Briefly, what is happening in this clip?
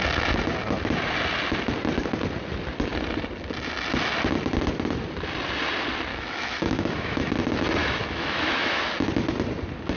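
Aerial fireworks display.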